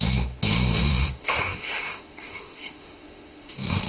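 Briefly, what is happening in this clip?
Sleeping dog snoring.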